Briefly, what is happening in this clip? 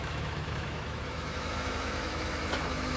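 John Deere 310D loader backhoe's turbocharged diesel engine idling steadily.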